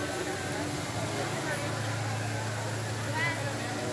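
Indistinct chatter of a crowd of people, with no single voice standing out, over a steady low hum that grows stronger about a second in.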